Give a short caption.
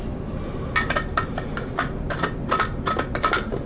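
Typing on a laptop keyboard.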